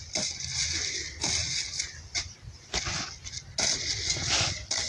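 A short-handled hoe chopping into dry, hard soil, five sharp strikes about a second apart, as the bed is dug for planting.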